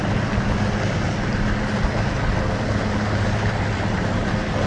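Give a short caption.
Steady wind rumble buffeting the microphone, with a faint low hum of a distant motor underneath.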